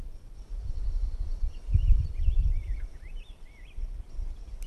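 Outdoor field ambience: wind rumbling on the microphone over a steady high insect drone. About two seconds in, a bird sings a short run of warbling, up-and-down notes, and there is a brief click near the end.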